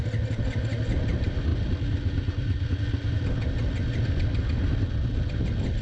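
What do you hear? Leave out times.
Dirt bike engine idling steadily, a low even hum.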